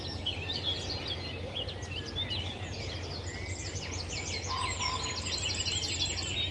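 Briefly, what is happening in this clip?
A dense chorus of many wild birds chirping, trilling and singing all at once, over a steady low hum.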